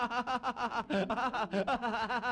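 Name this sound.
laughter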